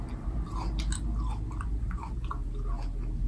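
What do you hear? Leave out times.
A person chewing grapes close to the microphone: soft wet mouth sounds and small clicks.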